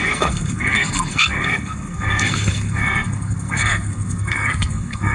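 Ducks quacking repeatedly, about two calls a second, with a low steady rumble underneath and one brief sharp click about a second in.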